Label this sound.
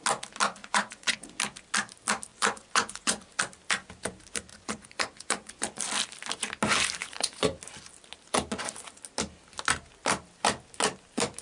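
slime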